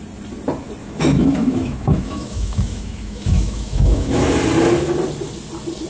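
A tap running water into a sink, with a hiss that swells to its loudest about four and a half seconds in. Several sharp clinks and knocks of dishware come in between, as dishes are being washed.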